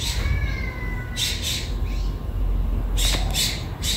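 A bird giving short harsh calls, mostly in pairs, a few times, with a faint thin whistle about half a second in, over a steady low rumble.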